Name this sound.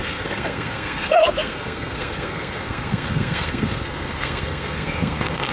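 footsteps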